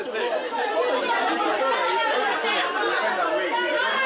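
A crowd of people talking over one another at once, many overlapping voices without one clear speaker.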